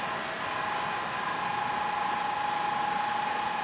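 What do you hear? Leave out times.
Train running.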